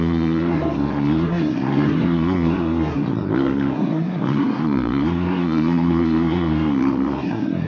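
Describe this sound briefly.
KTM off-road motorcycle's single-cylinder engine revving hard under load on a hill climb, its pitch rising and falling with throttle and gear changes.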